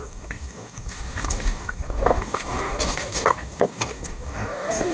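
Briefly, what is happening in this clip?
Wet squelching and scrubbing as land snail meat is rubbed by hand in a metal basin.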